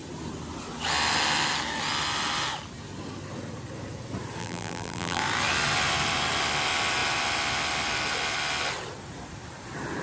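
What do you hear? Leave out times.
Milwaukee M18 BLHACD26 cordless brushless rotary hammer's motor whirring free in repeated trigger bursts: several quick blips.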